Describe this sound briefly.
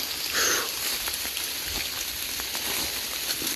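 Steady rain falling.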